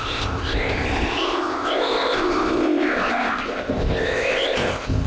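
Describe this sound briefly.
Traxxas X-Maxx electric RC monster truck running, its brushless motor and drivetrain whining up and down in pitch as it speeds up and slows, several times over.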